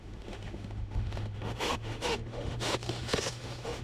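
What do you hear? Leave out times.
Dry, fibrous coconut palm frond bases scraping, crackling and tearing as gloved hands pull and work at them in the crown of the palm.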